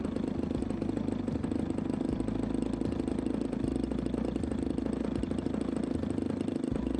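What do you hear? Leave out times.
Small gasoline engine of a Great Planes U-Can-Do RC plane idling steadily on the ground.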